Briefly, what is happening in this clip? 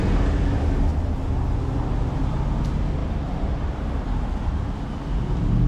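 Street traffic: a steady low rumble of cars driving by.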